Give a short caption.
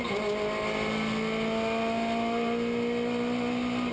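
Renault Clio Cup race car's engine, heard from inside the stripped cabin, pulling hard with the revs climbing steadily.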